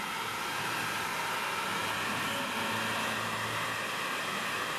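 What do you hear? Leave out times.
Handheld hair dryer running steadily, blowing over a wet watercolour wash to dry the paint, its whine wavering slightly as it is moved about.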